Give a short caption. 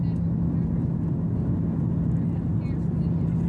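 Inside the cabin of an Airbus A330-200 during takeoff: its GE CF6-80E1 turbofan engines run at takeoff power through liftoff and the initial climb, a steady loud rush of engine and air noise over a constant low hum.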